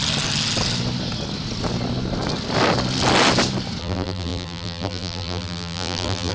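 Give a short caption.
Several full-size demolition derby cars' engines running and revving hard, their pitch rising and falling over a steady rumble.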